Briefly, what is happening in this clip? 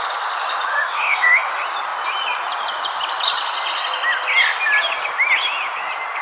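Nature soundscape of many birds chirping and calling over a steady background hiss, with a continuous high insect trill like crickets.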